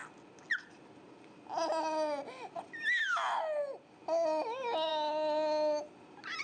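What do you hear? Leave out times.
Six-month-old baby cooing and babbling in about five long, drawn-out vowel sounds, mostly steady in pitch.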